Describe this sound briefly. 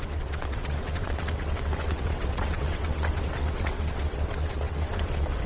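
Outdoor street ambience dominated by a steady low rumble of wind on the microphone, with a few faint distant voices.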